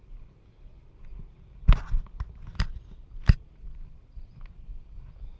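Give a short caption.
Handling noise on a handheld camera: knocks and rubs of fingers on the camera.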